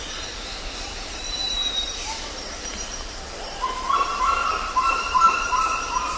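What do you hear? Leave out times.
Rainforest soundscape: several birds whistle and call over a steady background hiss.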